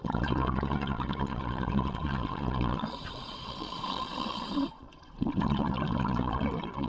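Scuba diver's breathing through a regulator underwater: exhaled bubbles rushing and gurgling, with a short lull about four and a half seconds in before the next breath's bubbles.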